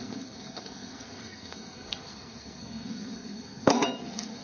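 A cast lead weight set down hard about four seconds in: a loud knock with a brief ring and a couple of smaller clinks, over a steady low background noise with faint handling clicks.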